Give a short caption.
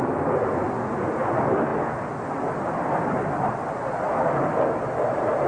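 British Aerospace EAP's twin Rolls-Royce RB199 turbofan engines making steady, loud jet noise as the fighter flies past.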